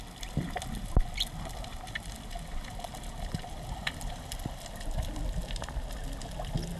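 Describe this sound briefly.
Underwater sound recorded by an action camera held at arm's length during a freedive: a steady, muffled water wash with scattered sharp clicks.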